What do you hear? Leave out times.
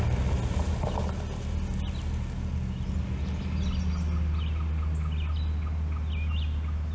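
An SUV's engine running as it rolls slowly up to a garage, a steady low rumble.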